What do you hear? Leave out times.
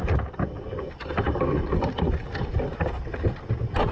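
Underwater camera audio: a muffled, surging rumble of water moving around the housing, with frequent sharp clicks and knocks throughout.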